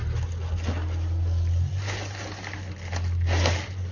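Light rustling and crinkling handling noise, with a few soft scrapes, over a steady low hum.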